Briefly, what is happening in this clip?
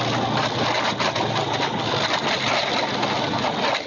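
Vehicle engine running steadily under heavy wind noise.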